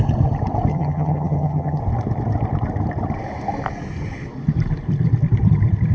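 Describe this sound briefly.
Scuba diver breathing through a regulator, heard underwater.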